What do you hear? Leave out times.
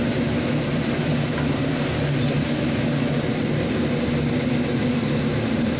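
Chicken pieces cooking in a nonstick pan over a steady low hum, with a few light knocks of a wooden spatula on the pan.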